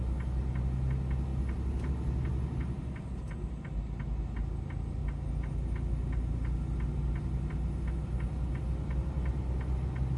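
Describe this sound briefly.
A vehicle's engine running with a steady low rumble, with a fast, even ticking over it.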